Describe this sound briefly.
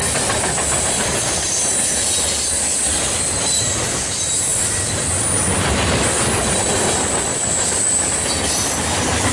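Covered hopper cars of a mixed freight train rolling past close by: a steady, loud rumble and clatter of steel wheels on the rails, with a thin high wheel squeal coming and going.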